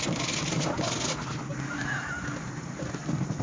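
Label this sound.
hand tool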